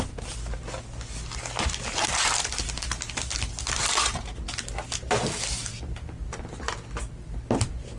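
Foil-wrapped trading card packs crinkling and rustling as they are pulled from a cardboard hobby box and stacked, with a few sharp taps, the sharpest about seven and a half seconds in.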